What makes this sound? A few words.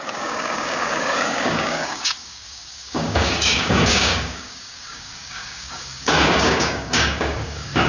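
welding torch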